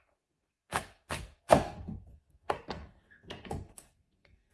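A kitchen knife cutting through a peeled potato and knocking on a wooden cutting board: about eight short knocks at an uneven pace, the loudest a little under two seconds in.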